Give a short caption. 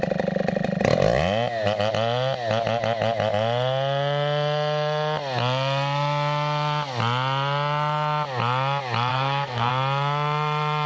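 Stihl two-stroke chainsaw cutting through a felled sonokeling (Indonesian rosewood) log at high revs, a steady high engine whine.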